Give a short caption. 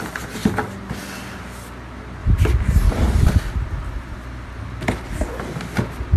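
Cardboard product box being handled and turned over: irregular rubbing, scraping and knocks.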